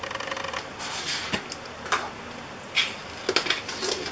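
Plastic kitchen containers being handled on a counter: a scatter of short clicks, knocks and light rustling as a container is taken down from a shelf and its lid twisted open.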